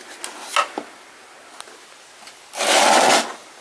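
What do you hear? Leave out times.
Steel kalimba tines and metal hardware clicking and scraping against a 3D-printed plastic body and wooden bridges as the tines are fitted under the holding bar.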